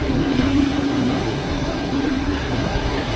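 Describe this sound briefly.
Steady rush-hour street traffic heard from a bicycle filtering through it: jeepney, motorcycle and car engines running close by.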